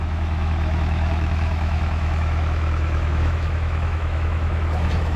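Tractor diesel engines running with a steady low drone that grows a little louder over the first couple of seconds.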